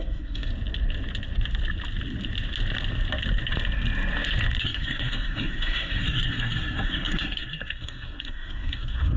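Wind rumbling on the microphone and water lapping and splashing against a boat's hull, over a steady high hiss full of small crackling ticks.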